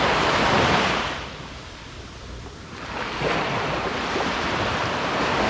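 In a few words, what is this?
ocean waves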